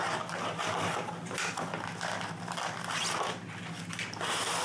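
Cardboard box flaps being opened and a folded paper insert handled and pulled out: a run of irregular scrapes and crinkles, with a longer steady rustle near the end.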